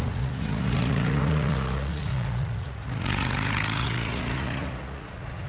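Diesel locomotive engine running with a steady, pitched drone; its pitch sags briefly about halfway through, then comes back up.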